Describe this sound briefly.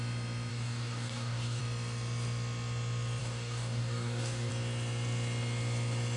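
American Standard heat pump outdoor unit in defrost mode, its outdoor fan stopped: a steady deep electrical hum from the running unit.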